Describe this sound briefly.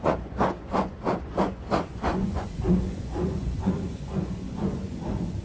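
Steam locomotive chuffing in fast, regular exhaust beats with steam hissing as it works a train.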